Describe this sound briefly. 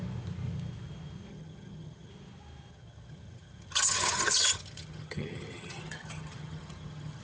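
Bonsai training wire being handled and wrapped around a ficus branch: scattered small clicks, jingles and crinkles of wire and leaves.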